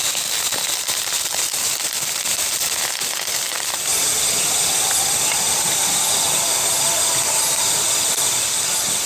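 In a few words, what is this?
crickets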